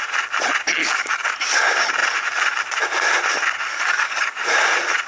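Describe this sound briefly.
A runner's footsteps on a dirt-and-gravel forest track, picked up by a camera worn by the runner.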